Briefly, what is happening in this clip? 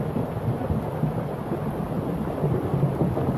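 Muddy flash-flood water rushing through a street in a steady, dense torrent, with rain falling.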